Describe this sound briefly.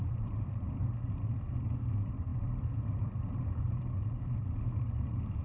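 Steady low wind rumble buffeting a GoPro action camera's microphone as it moves along the road.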